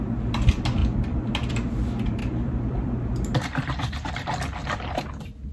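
Typing on a computer keyboard: scattered key clicks, with a quick run of keystrokes about three seconds in.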